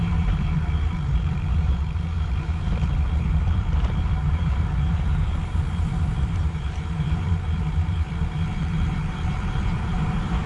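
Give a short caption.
Wind buffeting the microphone of a GoPro action camera on a moving bicycle, a steady low rumble that keeps wavering, with road and tyre noise underneath.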